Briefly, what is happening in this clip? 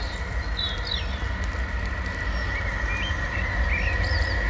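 Level crossing warning alarm holding a steady high tone.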